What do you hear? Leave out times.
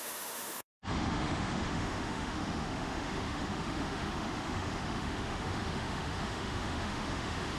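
Water rushing and splashing over rocks in a waterfall and stream.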